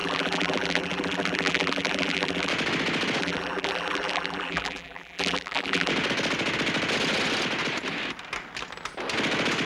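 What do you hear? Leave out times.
Machine-gun fire in long, sustained bursts, broken by a few short pauses.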